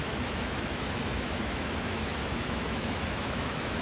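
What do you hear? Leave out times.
The Manjira River in flood, its turbulent water rushing steadily over rapids.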